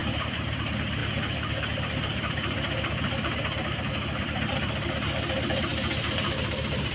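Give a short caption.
An engine running steadily at a constant speed.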